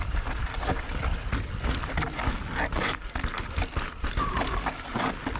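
Mountain bike riding down rough, rocky singletrack: irregular rattles and knocks of tyres, chain and frame over stones, over a steady low wind rumble on the helmet camera's microphone.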